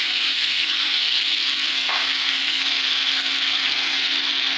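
Ginger-garlic paste frying in hot oil in a large aluminium pot: a loud, steady sizzling hiss, with a faint steady hum beneath it.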